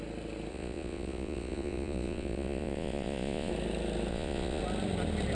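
An engine running steadily and getting louder, with a change in pitch about four and a half seconds in.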